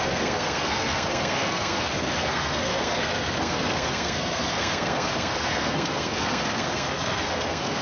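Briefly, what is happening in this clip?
Shaking table (gravity concentrator) running, with wash water and ore slurry rushing and splashing steadily over and off its deck.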